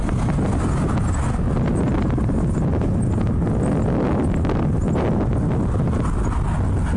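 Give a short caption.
Wind buffeting a handheld phone's microphone while riding a bike, a steady loud rumble with traffic noise under it and a few small knocks from the phone being handled.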